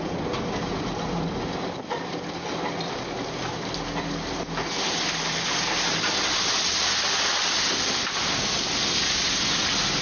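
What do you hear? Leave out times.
Beam trawler at sea: a steady engine drone under a rushing, hissing water noise.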